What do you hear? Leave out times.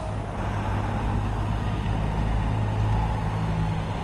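Motor vehicle engine running amid street traffic noise.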